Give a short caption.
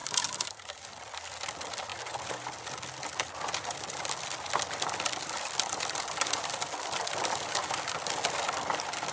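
Plastic wheels of a Big Wheel toy tricycle rolling over gravel: continuous crunching and rattling of loose stones with many small clicks.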